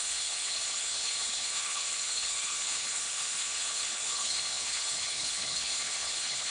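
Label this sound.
drill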